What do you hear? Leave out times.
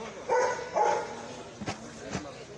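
A dog barking.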